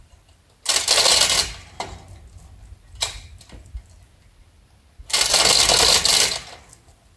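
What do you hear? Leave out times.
A 2-ton chain fall being hauled by hand.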